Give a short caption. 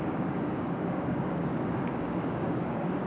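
Steady rushing cabin noise of a jet airliner in flight, heard from inside the passenger cabin.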